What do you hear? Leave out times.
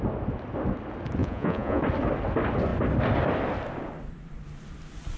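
Fireworks going off across the city.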